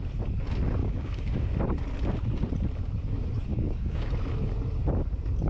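Wind buffeting the microphone during a fast downhill mountain-bike descent, over irregular crunching and clattering from the tyres and bike on a loose dirt-and-gravel trail.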